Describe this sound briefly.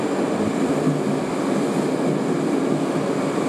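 Moscow Metro train running on the Big Circle Line, a steady loud rumble of wheels and traction motors.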